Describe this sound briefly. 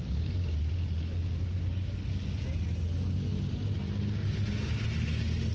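Vintage Soviet cars and army jeeps driving past one after another, each engine rising in pitch as it pulls away, several times over. A crowd of onlookers chatters alongside.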